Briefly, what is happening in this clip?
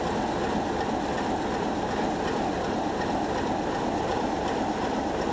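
Diesel locomotive's engine running steadily and loudly as the locomotive moves slowly along the track.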